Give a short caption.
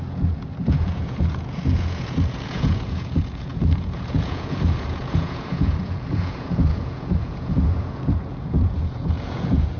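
Storm wind and rain.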